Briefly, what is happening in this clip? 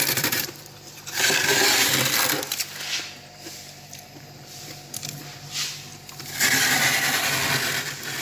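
Fingers scraping and crunching thick frost off the inside wall of a freezer, in rough bouts of scratching: two back to back.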